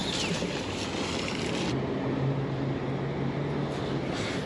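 Steady wind noise on the microphone with a low hum of traffic, and one short knock about half a second in.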